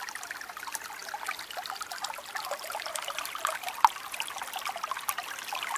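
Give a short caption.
Small mountain stream babbling over stones: a steady rush full of small trickles and splashes.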